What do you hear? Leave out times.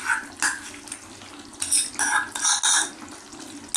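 Thick onion-and-cashew paste being scraped out of a bowl into a pan of chicken curry: a few short scrapes and light clinks against the bowl and pan.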